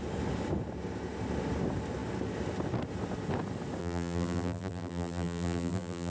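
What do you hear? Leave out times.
Auto-rickshaw running along a city road, heard from inside its open cabin: a steady engine and road rumble, with wind buffeting the microphone.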